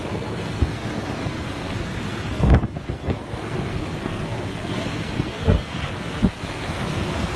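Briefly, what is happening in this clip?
Typhoon Mangkhut's hurricane-force wind and driving rain in a loud, unbroken rush.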